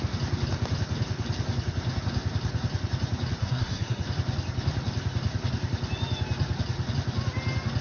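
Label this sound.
cat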